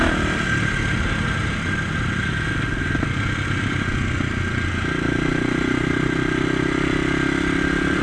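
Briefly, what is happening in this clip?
Dirt bike engine running on the move.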